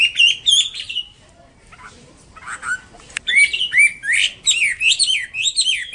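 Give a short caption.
Chinese hwamei (wambi) singing loudly.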